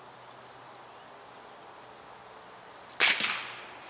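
Benjamin Prowler break-barrel air rifle firing one shot about three seconds in: a single sharp crack, followed a split second later by a second, weaker smack that dies away quickly.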